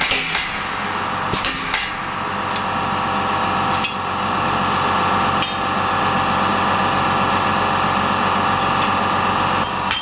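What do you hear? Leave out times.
A home-built pneumatic power hammer with a 70 lb solid steel head strikes a red-hot steel bar in closed forging dies.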